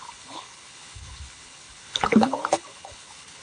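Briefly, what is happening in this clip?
Muffled underwater sound: a few soft knocks and gurgles.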